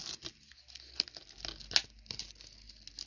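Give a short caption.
Plastic shrink-wrap on a Blu-ray case crinkling and crackling as hands grip and turn the case, an irregular run of small crackles.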